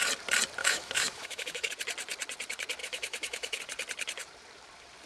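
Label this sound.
knife scraping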